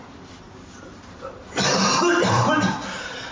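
A man coughing hard in pain, one harsh cough about one and a half seconds in that lasts about a second and tails off; he has bruised, fractured ribs.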